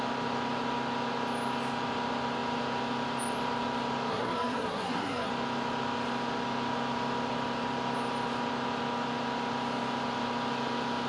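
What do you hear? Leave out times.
Steady, unchanging drone of running aircraft machinery beside a parked C-130J, a constant mid-pitched tone layered over a lower hum.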